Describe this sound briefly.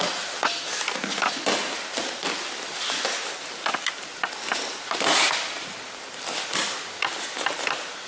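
Grappling on tatami mats.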